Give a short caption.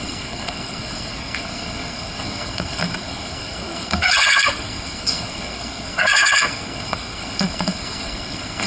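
Steller's jay pecking and picking up peanuts on a metal feeder tray right beside the microphone: irregular clusters of quick taps and clicks.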